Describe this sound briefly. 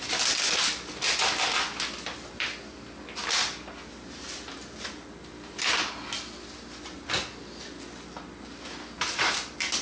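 A plastic vacuum-sealer bag crinkling and rustling in irregular bursts as chicken legs are put into it by hand.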